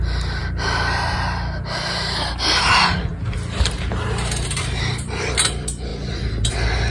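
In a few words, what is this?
breathing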